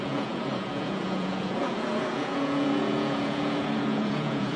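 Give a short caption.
NASCAR Cup car's V8 engine (a 2012 Dodge), heard from an onboard microphone on the car, running at speed on the track.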